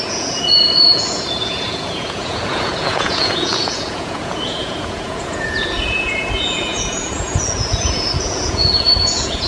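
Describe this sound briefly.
Several woodland songbirds singing, their short whistled phrases and runs of notes overlapping and repeating.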